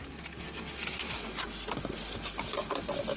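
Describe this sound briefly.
Paper packaging handled: a cardboard box's flaps opened and tissue paper crinkling and rustling as a wrapped shift knob is pulled out, with irregular crackles and small clicks.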